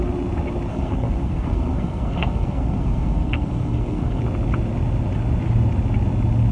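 Steady low rumble of vehicle traffic heard through open car windows, with an engine hum growing stronger in the last couple of seconds. A few faint clicks from a fork and plastic takeout container.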